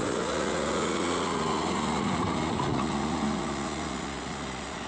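A road vehicle's engine accelerating, rising in pitch, then running steady and fading as it drives away.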